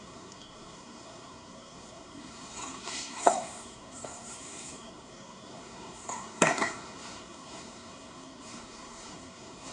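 Metal spoon clinking and scraping against a stainless steel mixing bowl as soft dough is scraped out: two sharp, ringing clinks about three seconds apart, the first a little louder, with fainter scrapes around them.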